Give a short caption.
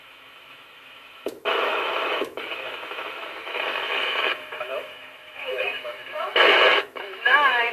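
CB radio transmissions heard through the receiver's speaker: narrow, tinny bursts of garbled voices, each one switching on and off abruptly with silent gaps between them as the squelch closes.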